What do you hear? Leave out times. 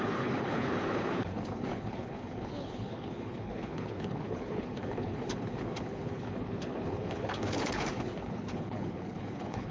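Car driving, heard from inside the cabin.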